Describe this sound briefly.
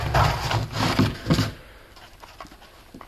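Plastic mouse trap box being handled and pried open with gloved hands.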